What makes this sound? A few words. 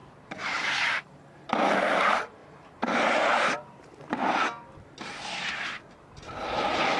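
rubbing wood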